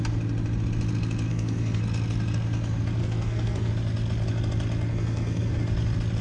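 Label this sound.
chainsaw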